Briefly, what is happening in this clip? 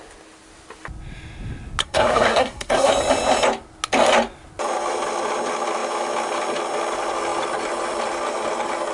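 Clicks and knocks of a small electric winch being fitted and handled.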